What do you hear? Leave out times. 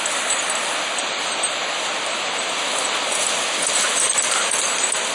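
Steady rushing noise of ocean surf, with a few faint brief sounds over it.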